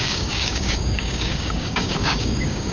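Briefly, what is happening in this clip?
Soft spurts of spray from a handheld pump sprayer's wand, with scattered light clicks, over a faint steady high hum.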